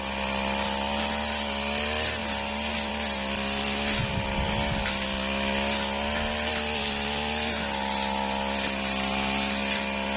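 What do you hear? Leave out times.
Backpack brush cutter's small petrol engine running steadily at high speed, its pitch dipping slightly and recovering as the metal blade cuts through grass and ferns.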